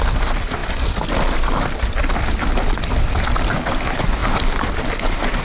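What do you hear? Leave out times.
Mountain bike descending a loose, stony trail: tyres crunching over rocks and the bike clattering over bumps, in many short knocks over a steady rumble, with wind buffeting the microphone.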